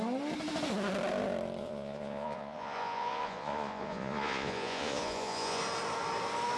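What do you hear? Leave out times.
World Rally Cars' turbocharged four-cylinder engines revving hard as they pass on a rally stage, the pitch climbing and dropping again and again through gear changes, in several short passes one after another.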